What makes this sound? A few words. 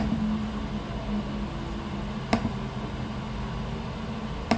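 computer mouse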